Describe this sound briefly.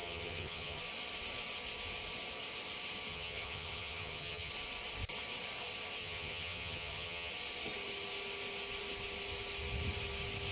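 Cicadas chirring in a steady, unbroken high-pitched chorus.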